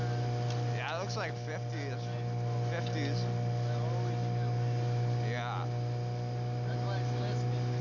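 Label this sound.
outboard motor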